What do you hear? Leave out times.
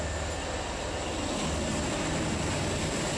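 A pair of Class 47 diesel locomotives (47593 and 47810), each with a Sulzer twin-bank 12-cylinder engine, approaching and passing with a train of coaches.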